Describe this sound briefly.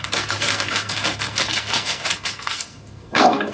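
Crinkly plastic Hi-Chew candy bag being handled and cut open with scissors: dense runs of rapid crackling.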